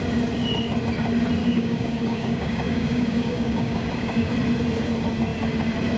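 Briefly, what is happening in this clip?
Loaded-style coal train's hopper wagons rolling steadily past, a continuous rumble of steel wheels on the rails with a steady hum running through it.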